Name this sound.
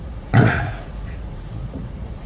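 sewing machine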